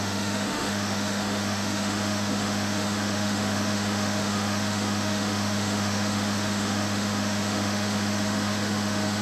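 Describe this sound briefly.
Massey Ferguson 399 tractor's six-cylinder diesel engine running steadily at a constant speed as the tractor drives along, heard close up from the driver's seat.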